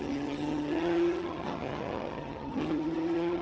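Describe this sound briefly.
Ferrari Challenge race car engine accelerating hard through the gears.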